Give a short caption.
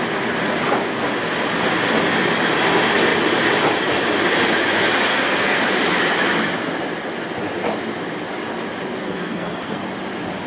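Locomotive passing slowly along the platform.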